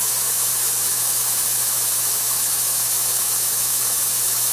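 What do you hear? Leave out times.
CNC milling machine's end mill roughing out a mold cavity in a metal block: steady, loud machining noise with a strong high hiss and a low hum underneath.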